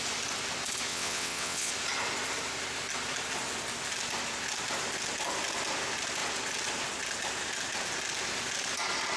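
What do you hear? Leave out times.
Continuous crackling and sizzling hiss with many sharp clicks.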